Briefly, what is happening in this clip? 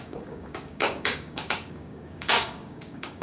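Thin plastic water bottle crackling and clicking in the hand as it is opened and drunk from, with a few gulps of water between.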